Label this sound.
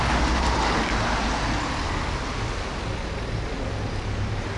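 car engine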